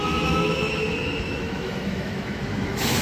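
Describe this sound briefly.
A regional multiple unit train runs past with a steady rumble of wheels on rail.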